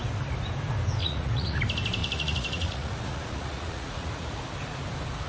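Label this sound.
birds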